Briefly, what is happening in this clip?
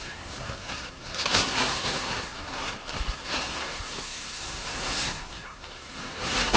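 Rustling and crackling of a plastic sack and handfuls of cut grass being pulled out and stuffed into a wire-mesh feeder, in several irregular bursts.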